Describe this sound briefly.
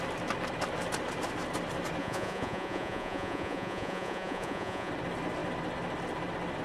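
British Rail Class 14 diesel-hydraulic locomotive's Paxman Ventura engine idling, a steady running with a high whine.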